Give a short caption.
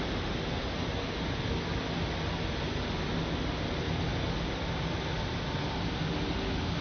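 Steady indoor room tone: an even hiss and low hum, such as a shop's air conditioning, with no distinct events.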